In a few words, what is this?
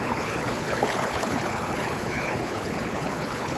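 river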